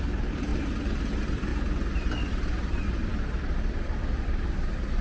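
Bus engine running with a steady low rumble, heard from inside the bus.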